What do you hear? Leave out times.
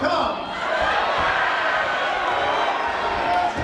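Crowd in a large hall shouting and calling out over one another during a boxing bout.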